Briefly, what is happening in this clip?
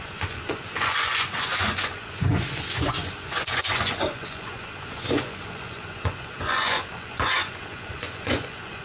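Kitchen work sounds.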